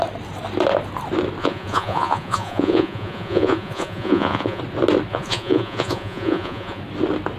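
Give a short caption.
Close-miked eating of mango pieces.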